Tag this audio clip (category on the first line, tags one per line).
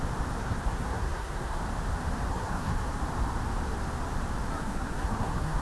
Soundscapes > Nature
soundscape
nature
alice-holt-forest
phenological-recording
meadow
raspberry-pi
natural-soundscape
field-recording